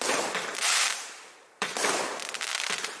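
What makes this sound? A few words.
fireworks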